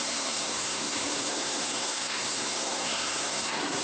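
Food sizzling on a flat-top griddle as a steady hiss, with a metal spatula scraping and knocking on the hot plate twice, about two seconds in and again near the end, the second louder.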